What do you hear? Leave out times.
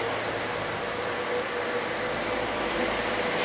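Steady machinery noise of a factory hall: an even mechanical din with a constant whine running through it.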